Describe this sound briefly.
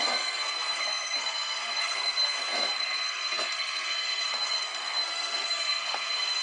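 Takeuchi TB290 compact excavator working, heard from the cab: the engine and hydraulics run with a steady high whine, and scattered knocks and clunks come as the bucket scrapes up and lifts sod.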